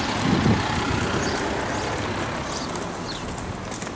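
Street traffic noise: the steady rush of a vehicle going by on the road.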